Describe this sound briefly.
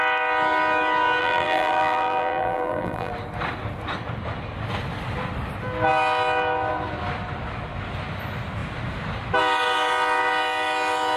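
Diesel freight locomotive's air horn sounding about five blasts as the train approaches. The last, loudest blast is lower in pitch as the locomotive passes close by, and the low rumble and clatter of the train's wheels follows.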